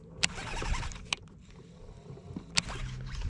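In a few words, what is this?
fishing reel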